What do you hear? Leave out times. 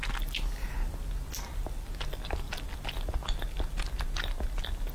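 Close-miked eating of soft chocolate cream cake rolls: chewing with many small wet clicks and lip smacks. A low steady hum sits underneath.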